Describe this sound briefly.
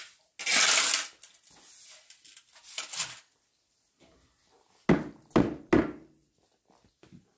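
Irregular knocks and thuds, some in quick pairs, with a few longer scraping or rustling bursts between them.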